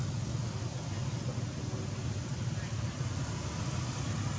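Steady outdoor background noise: a loud low rumble with an even hiss above it, unchanging throughout.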